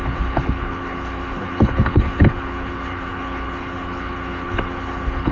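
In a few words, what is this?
hum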